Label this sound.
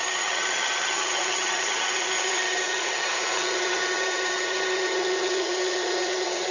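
router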